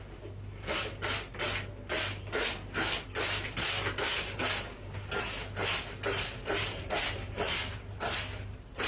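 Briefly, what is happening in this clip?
Trigger spray bottle of cleaner squirted again and again onto shower walls.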